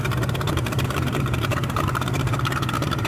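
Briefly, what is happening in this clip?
Mariner outboard motor (a Mercury-built engine) running steadily at low speed.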